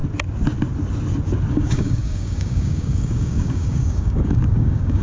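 Wind buffeting an open-air camera microphone: a steady low rumble, with a few light clicks from handling the rod and reel.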